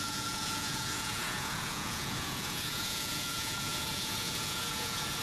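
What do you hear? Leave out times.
Automatic band saw running: a steady machine hum carrying a few constant tones under a strong hiss. The hiss drops back and comes up again several times.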